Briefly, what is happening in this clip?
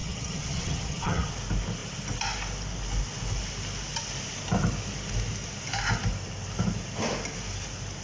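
Chicken wings sizzling in a ketchup-and-honey sauce in a frying pan, with a steady hiss, while a spoon and slotted spatula stir and toss them, making irregular scrapes and clicks against the pan.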